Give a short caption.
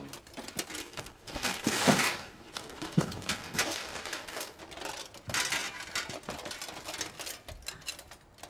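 Suit of plate armour clinking and clanking as the wearer moves, a run of scattered metallic clicks and rattles with a few denser bursts of jangling.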